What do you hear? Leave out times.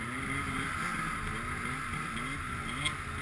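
Polaris snowmobile engine running under way, its pitch rising and falling again and again as the throttle opens and eases, with steady wind rush over the helmet-mounted camera. A few brief knocks cut through.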